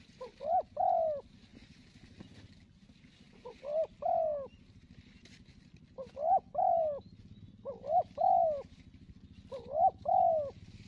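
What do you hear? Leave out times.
Spotted doves cooing.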